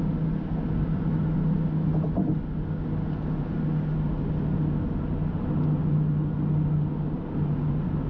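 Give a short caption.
Car driving at freeway speed: a steady hum of road, tyre and engine noise, with a few light knocks scattered through it.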